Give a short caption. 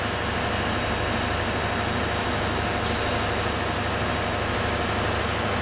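Large MTU V20 diesel engine running steadily at constant speed: an even, loud engine-room drone with a deep low hum and a dense hiss over it.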